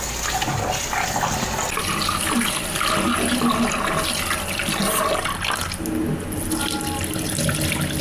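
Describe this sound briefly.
Kitchen faucet running into a plastic tub of rice in a stainless-steel sink while hands swish and rub the grains in the water, rinsing the rice until the water runs clear.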